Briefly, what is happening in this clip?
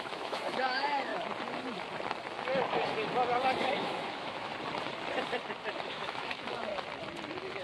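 Surf washing up the beach and swirling around the boat in the shallows, a steady wash of water.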